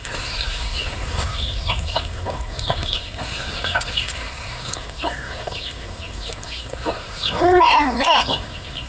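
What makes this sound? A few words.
chicken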